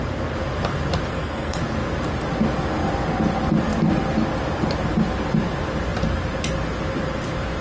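Small precision screwdriver turning out a screw from the plastic body of a Canon Rebel T6 (1300D) camera: a run of about ten soft ticks in the middle, with a few sharp single clicks before and after.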